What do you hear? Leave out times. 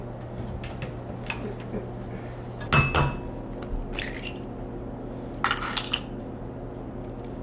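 A few separate knocks and clinks of crockery as eggs are cracked against the rim of a ceramic bowl.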